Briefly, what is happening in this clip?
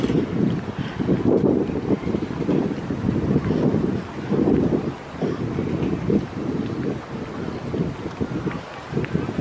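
Wind buffeting the hand-held camera's microphone in uneven gusts, a low rumbling that rises and falls throughout.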